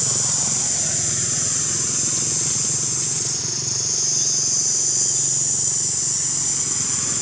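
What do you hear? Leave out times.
Insect chorus.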